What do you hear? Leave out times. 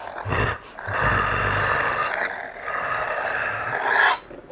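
Werewolf growls: several short snarling growls.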